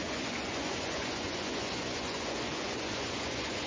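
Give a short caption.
Steady rushing of a mountain stream: an even, unbroken hiss of running water.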